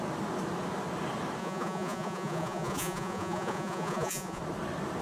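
Hatsan Striker 1000x .22 break-barrel air rifle being cocked: two sharp clicks a little over a second apart, the second the louder.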